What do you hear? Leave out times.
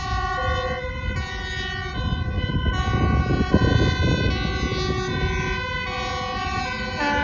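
Dutch fire engine's two-tone siren approaching, switching back and forth between a high and a low note and growing louder as it comes closer.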